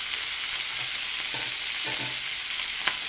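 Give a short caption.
Chicken feet sizzling in hot oil with garlic and onion in a nonstick frying pan, stirred with a spatula that knocks now and then.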